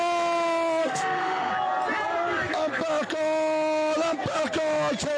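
A man's voice shouting in long, drawn-out calls, each held for about a second, over the noise of a crowd.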